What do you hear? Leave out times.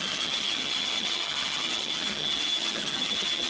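Electric hand mixer running with its twin beaters whisking a runny egg-yolk batter in a bowl.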